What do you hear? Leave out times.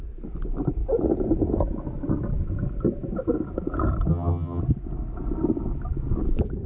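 Muffled underwater rumbling and gurgling of pond water moving around a submerged camera housing, with a few sharp knocks.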